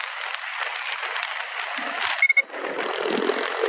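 Wind and road noise rushing over the microphone of a moving motorcycle, with a low engine rumble underneath. About two seconds in there is a brief loud crackle, and near the end a large dump truck passes close by with a deeper rumble.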